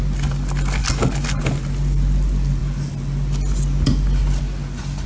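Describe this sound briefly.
Hand whisk stirring thick cake batter in a glass bowl: a soft, wet patter that swells and fades with the strokes.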